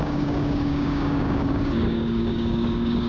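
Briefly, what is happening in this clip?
Motorcycle engine running steadily at road speed, with wind rushing over the microphone.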